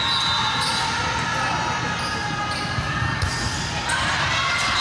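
Volleyball being hit during a rally in a gym, several sharp smacks of the ball, over a constant hubbub of players' and spectators' voices.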